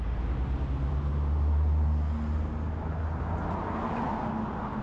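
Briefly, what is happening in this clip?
Cars driving past on a city street.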